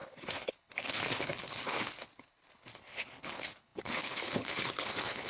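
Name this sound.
plastic packaging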